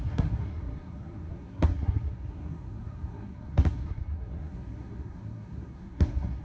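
Aerial fireworks shells bursting: about six sharp bangs, some in quick pairs, over a steady low rumble.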